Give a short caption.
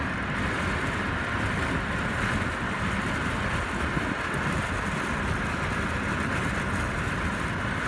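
Steady road noise of a car driving along at speed: an even, low tyre and engine rumble.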